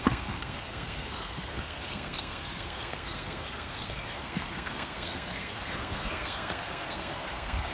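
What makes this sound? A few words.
songbird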